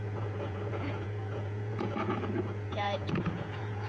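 A steady low hum, broken about two seconds in by a sharp click, followed by short bits of a voice and a knock a little after three seconds.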